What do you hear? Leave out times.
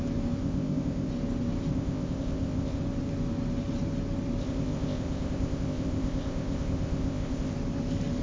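A steady low mechanical hum with one constant mid-pitched tone running through it, unchanging throughout.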